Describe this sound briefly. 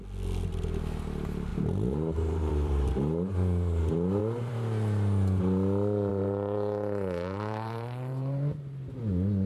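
Toyota GR Yaris 1.6-litre turbocharged three-cylinder engine pulling hard through the gears, running through an Eventuri carbon intake and a Bastuck non-resonated, non-valved exhaust with the particulate filter removed. The engine note climbs with each pull and drops at each upshift, over and over.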